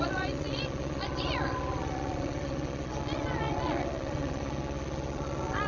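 Dirt bike engine idling steadily, with a fast, even firing pulse.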